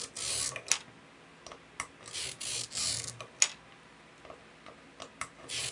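Magnet spheres dragged by a plastic stylus across cleaning tape over a steel plate: a lumpy rubbing in several short passes, as each magnet's poles pull down against the plate and supply their own cleaning pressure. A few sharp clicks fall between the passes.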